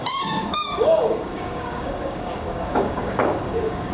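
Two short, sharp, high-pitched squeaks about half a second apart, followed by faint voices.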